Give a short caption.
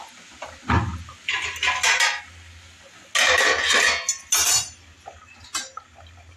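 Metal ladle scraping and knocking against an aluminium cooking pot as the food in it is stirred, in short bursts with pauses.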